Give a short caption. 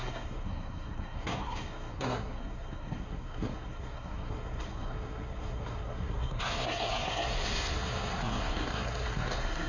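Mercedes-Benz ambulance van's engine running steadily, with a few sharp knocks and thumps.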